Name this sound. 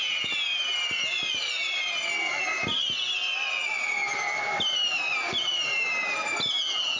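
fireworks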